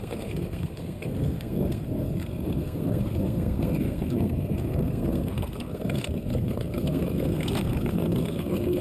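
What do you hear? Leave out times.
Mountain bike riding fast down a rough dirt and gravel singletrack: a continuous rumble and rattle of knobby tyres and suspension over the ground, with a short faint hum now and then.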